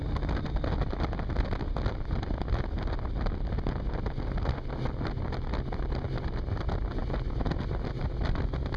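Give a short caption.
Motorcycle riding at speed heard from on board: wind buffeting the microphone over the engine's running note.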